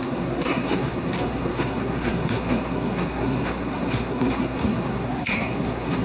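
Close-up eating sounds: chewing with small wet mouth clicks and smacks while rice and grilled pork liver are eaten by hand, with one sharper click about five and a half seconds in. A steady low hum lies underneath.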